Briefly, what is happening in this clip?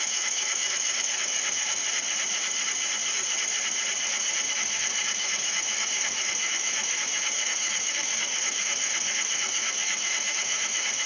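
CNC wood lathe turning a large wooden blank, its cutting tool peeling off long shavings.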